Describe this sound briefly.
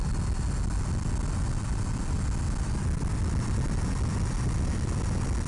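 Power drill turning a door-lock hole saw as it cuts through thin plywood.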